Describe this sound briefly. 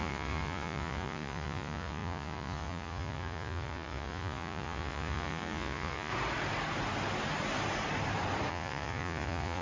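Street traffic on a rain-wet road.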